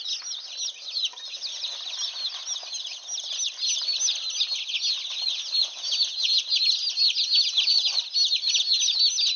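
A brooder of about eighty two-day-old chicks peeping without pause, many short high chirps overlapping into a dense chorus that gets a little louder about halfway through.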